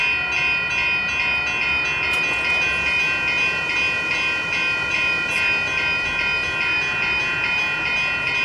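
Railroad grade-crossing warning bell ringing in steady, even strokes, about two and a half a second, as the crossing gates come down: the warning that a train is approaching.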